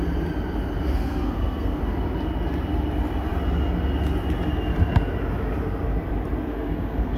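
Double-deck electric passenger train approaching and pulling into the station: a steady low rumble with a faint high whine. A single sharp click a little after five seconds in.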